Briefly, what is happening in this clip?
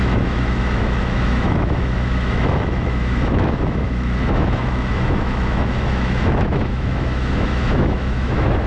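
BMW R1200RT motorcycle under way, its flat-twin boxer engine running steadily beneath heavy wind noise rushing over the GoPro's microphone.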